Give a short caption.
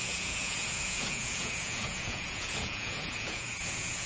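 Pressure washer running, its water jet spraying with a steady hiss over a low machine hum.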